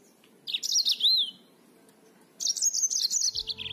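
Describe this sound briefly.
Yellow-fronted canary (Mozambique canary) singing in three bursts of fast, high trills with down-slurred notes. The third burst is the longest.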